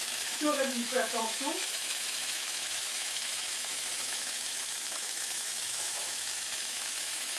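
Swordfish steaks sizzling steadily on a hot ridged grill pan, a constant high frying hiss.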